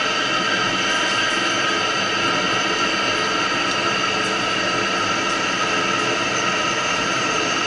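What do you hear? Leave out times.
CNC lathe cutting, a steady high whine and hiss of the tool working the spinning workpiece.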